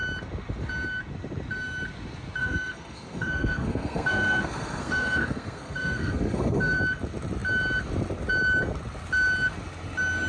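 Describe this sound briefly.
2006 GMC 7500 stake truck's 7.8-liter diesel running while its reversing alarm beeps steadily at one pitch.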